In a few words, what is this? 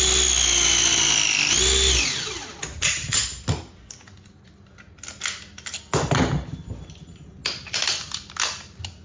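press tool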